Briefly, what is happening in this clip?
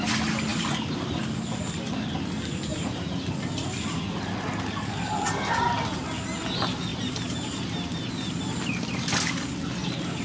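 Water poured from a small metal bowl and sloshed as vegetables are washed by hand in a steel basin, with scattered knocks and clinks of the bowls and a wicker basket.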